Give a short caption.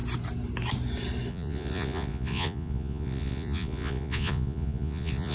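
Baseball trading cards handled and slid one by one through the hands.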